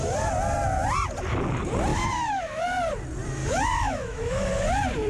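Brushless motors of an ImpulseRC Apex FPV freestyle quadcopter on a 6S battery, whining as the pilot works the throttle. The pitch swoops up and down about half a dozen times and climbs highest near the end, over a steady rush of air.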